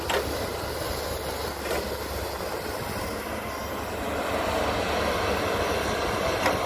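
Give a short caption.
Caterpillar tracked excavator's diesel engine running under load as it digs and swings soil, with a few sharp knocks of bucket and dirt.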